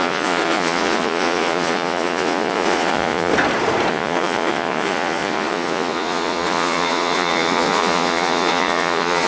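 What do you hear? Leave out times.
Uncoupled freight wagons rolling by gravity off the hump of a marshalling yard. Their steel wheels rumble and click over the rails.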